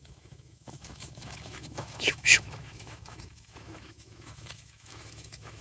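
Footsteps rustling through grass and dry fallen leaves, starting about half a second in and going on as a run of soft crunches. About two seconds in come two quick, sharper scuffs, the loudest sounds.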